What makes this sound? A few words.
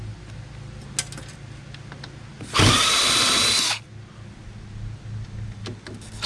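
cordless drill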